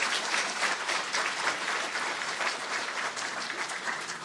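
Audience applauding, a steady crackle of many hands clapping that begins to die down near the end.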